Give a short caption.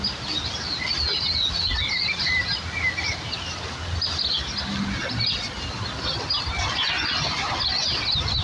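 Birds chirping and singing.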